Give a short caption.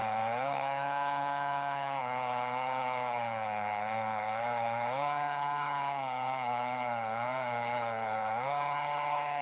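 Stihl two-stroke chainsaw ripping lengthwise through a sengon log.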